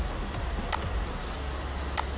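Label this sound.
computer mouse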